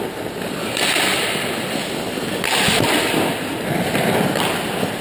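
Ice hockey skates scraping across the rink ice, with several sharp cracks of sticks and puck as play rushes the net. The two loudest cracks come close together around the middle.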